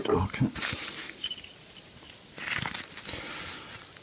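Handling noise as a padlock key is taken out of a small case: a few short knocks and rustles, with a light metallic clink about one and a half seconds in.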